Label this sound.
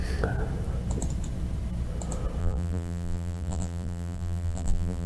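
computer mouse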